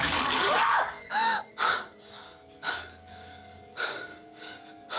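A woman's sudden, loud gasp, then two short pitched cries and ragged gasping breaths about once a second.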